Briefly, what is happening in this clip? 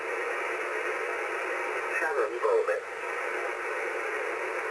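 Yaesu FT-840 HF receiver in upper sideband on 5505 kHz: a steady, narrow-band hiss of shortwave noise.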